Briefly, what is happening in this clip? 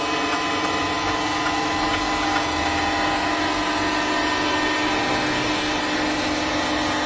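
Hydraulic press pump and motor running steadily under load with a loud, even hum as the ram slowly squashes a field hockey ball.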